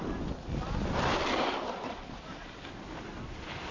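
Wind buffeting the microphone as a snowboard slides down packed snow, its edge scraping the surface, loudest about a second in.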